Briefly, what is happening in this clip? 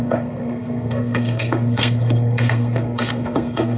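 Stainless-steel bench scraper chopping and scraping crumbly pie dough on a granite countertop: a run of irregular sharp clicks and taps.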